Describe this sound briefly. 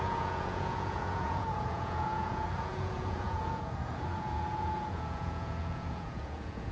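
Chao Phraya express boat's engine running steadily under way, with the rush of its wake water and wind alongside.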